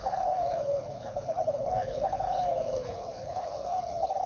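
Many caged derkuku Kelantan (spotted doves) cooing at once, their coos overlapping into a continuous chorus.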